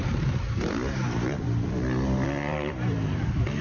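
Dirt bike engine revving, its pitch rising and falling several times over a steady rushing noise.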